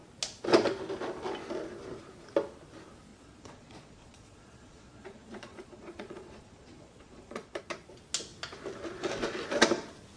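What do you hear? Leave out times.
Clicks, taps and knocks of an LG BD550 Blu-ray player being handled as it is put back together.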